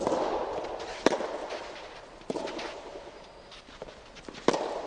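Soft tennis rally: rackets striking the soft rubber ball in a string of sharp hits about a second apart, the loudest about a second in.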